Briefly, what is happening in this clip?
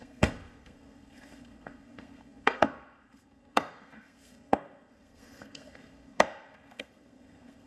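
Plastic headlight lens being pressed onto its housing, its tabs and clips snapping into place: about a dozen sharp clicks at uneven intervals.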